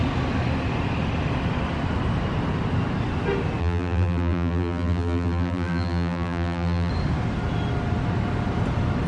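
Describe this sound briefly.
Intercity coach's diesel engine running as the bus drives past and pulls away, over steady street traffic.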